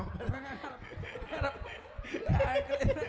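People laughing and chuckling in short bursts, with a few low thumps.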